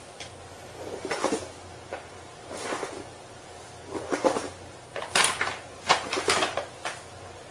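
Paper shopping bag crinkling and scuffing on a hard floor as a cat inside it shifts and shuffles, in several short bursts of rustling with quiet gaps between them.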